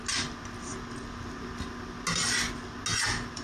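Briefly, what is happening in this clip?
Metal spatula scraping and knocking against a stainless steel frying pan while stirring a thick shrimp-and-chili sambal, in irregular bursts.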